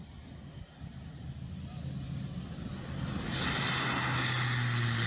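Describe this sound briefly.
Beechcraft King Air C90's twin PT6A turboprop engines and propellers passing close on the runway after landing.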